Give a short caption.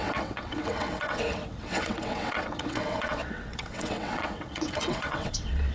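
Irregular light clicks and ticks from the 1950s Toro Sportlawn mower's small single-cylinder engine being turned over slowly by hand with its cylinder head off, the parts clicking as they move through the exhaust stroke.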